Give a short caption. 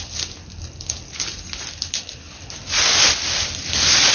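Dry grass and brush crackling and rustling.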